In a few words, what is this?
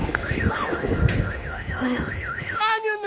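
car alarm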